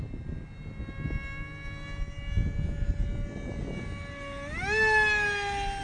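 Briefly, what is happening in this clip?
Electric motor of a scratch-built RC F-18 model jet whining as the plane flies overhead.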